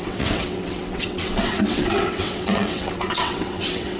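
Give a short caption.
Mealtime handling sounds.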